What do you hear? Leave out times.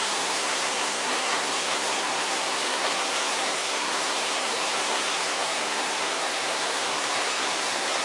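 Mountain waterfall cascading over boulders.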